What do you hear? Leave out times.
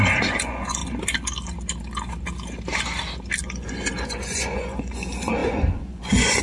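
Close-up eating of instant cup ramyeon: wet chewing and mouth clicks throughout.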